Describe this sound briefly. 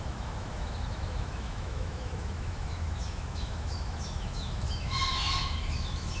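Woodland songbirds singing.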